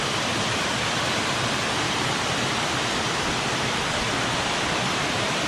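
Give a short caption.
Small waterfall cascading over sloping rock slabs, a steady rush of water.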